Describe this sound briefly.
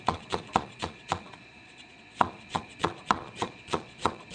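Kitchen knife shredding rolled daikon radish into fine strands for sashimi garnish (tsuma).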